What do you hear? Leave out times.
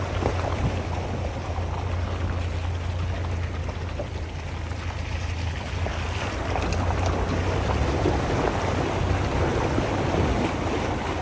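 Off-road truck crawling through muddy puddles: water and mud splash and slosh around the tyres over a low, steady engine drone.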